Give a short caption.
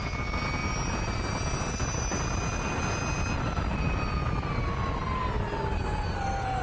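Ducati V21L MotoE electric racing motorcycle's motor whining at speed on track, its pitch rising slowly as it accelerates.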